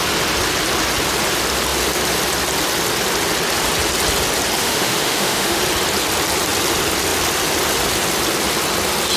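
A small, shallow stream flowing over a pebble bed: a steady sound of running water.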